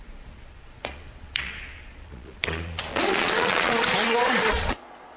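A pool cue strikes the cue ball and, about half a second later, balls click together; this is a combination shot on the 9-ball. About two and a half seconds in, the arena crowd applauds with a commentator speaking over it, and the sound cuts off abruptly shortly before the end.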